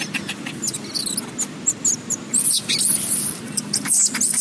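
Baby macaque crying in distress with rapid, shrill squeals while its mother holds it down; the squeals grow loudest near the end.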